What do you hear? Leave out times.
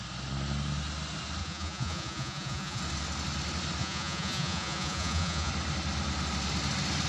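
Diesel railcar engines, growing steadily louder as the train approaches.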